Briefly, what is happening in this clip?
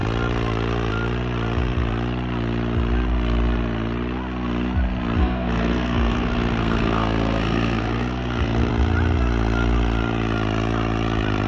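Diesel engine of a modified tractor running hard under heavy load, its pitch repeatedly sagging and climbing back as the throttle is worked.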